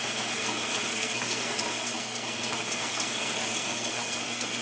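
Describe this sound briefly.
Metal lathe running steadily, with a continuous machine whine and hiss as a parting tool squares up the shoulder on a spinning rifle barrel.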